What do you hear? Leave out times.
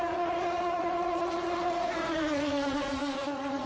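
Racing longtail drag boat engine running hard.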